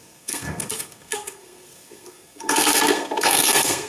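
Portable adding machine from about 1923, with a few sharp key clicks, then its side operating lever pulled through a cycle. The printing mechanism gives a loud metallic clatter in two parts of about half a second each.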